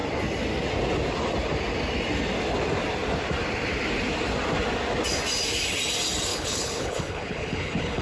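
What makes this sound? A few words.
train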